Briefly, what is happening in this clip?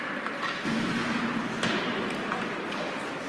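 Ice hockey play echoing in an indoor rink.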